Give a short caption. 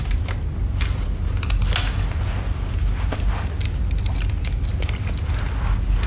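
Low, steady rumble of room ambience.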